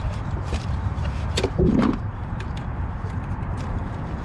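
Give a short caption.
Small clicks and knocks of plastic clips, a sensor connector and a C-clamp being worked loose by hand on a charge pipe, over a steady low rumble.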